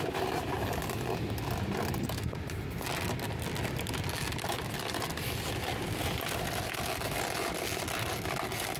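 Stiff clear plastic clamshell blister pack being pried open and handled, crackling and crinkling with many irregular sharp clicks.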